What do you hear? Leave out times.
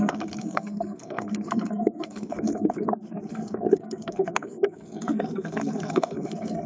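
Underwater sound picked up by a submerged phone: a steady, muffled low rumble of moving water with many irregular sharp clicks and crackles.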